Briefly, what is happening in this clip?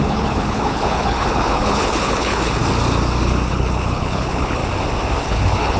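Heavy rain falling with cars driving past on a wet road.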